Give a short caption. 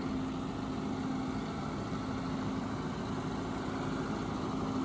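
John Deere 5100M tractor's four-cylinder diesel engine running at a steady low speed, a constant-pitched hum, as the tractor is driven slowly about.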